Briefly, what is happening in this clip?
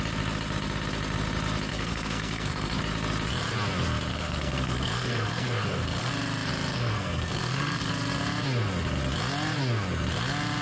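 Large-scale RC truck's two-stroke gas engine.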